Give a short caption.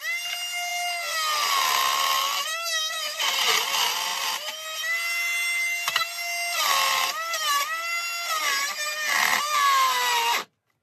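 Cordless trim router running in three stretches, a high motor whine that dips and recovers over and over as the bit cuts into wood, routing out a recess.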